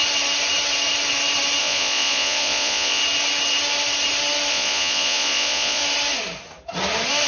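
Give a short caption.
Electric blender running at full speed, blending a thick mix of banana, nuts, peanut butter and whey protein in water, with a steady high whine.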